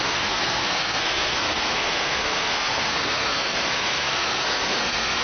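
Steady outdoor background hiss, with a few faint, short high chirps scattered through it.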